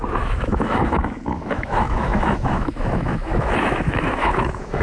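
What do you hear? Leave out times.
Muffled water noise and low rumble picked up by a camera submerged in a stream inside an eel trap, with scattered knocks and bumps as the camera shifts against the mesh.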